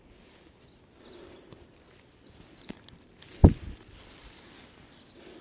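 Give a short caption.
Soft footsteps on a dirt forest trail, with fern fronds brushing past.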